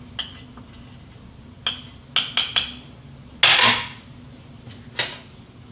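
A small metal spoon clinking and tapping against the stainless-steel mixing bowl of a stand mixer as sticky sourdough starter is knocked off it: a series of sharp taps, the loudest about three and a half seconds in with a short metallic ring.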